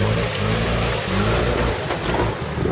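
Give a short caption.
Nissan Patrol GR 4x4's engine running at low revs.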